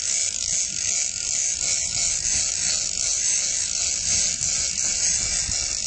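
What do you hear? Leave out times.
Heavy big-game lever-drag fishing reel buzzing steadily as it is cranked against a hooked bluefin tuna, with low wind noise on the microphone.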